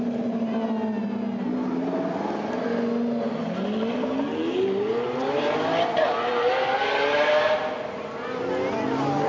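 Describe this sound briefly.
Supercar engines, among them a tuned Lamborghini Aventador's V12, accelerating hard.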